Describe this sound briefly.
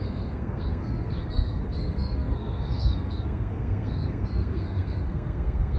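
Small birds chirping.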